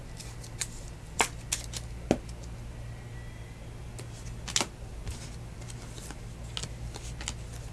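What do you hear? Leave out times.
Baseball trading cards being handled and flicked through one by one, giving scattered light clicks and snaps of card stock and plastic over a steady low hum.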